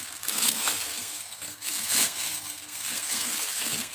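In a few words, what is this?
plastic bag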